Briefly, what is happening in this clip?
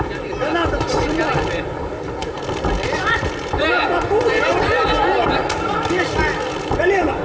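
Voices shouting and calling out from a kickboxing arena crowd, with a few dull thuds of punches and kicks landing.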